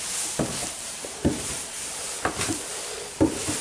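Footsteps going down a staircase: four even footfalls, a little under a second apart.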